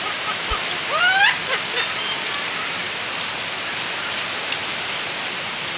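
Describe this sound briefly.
Heavy rain falling steadily.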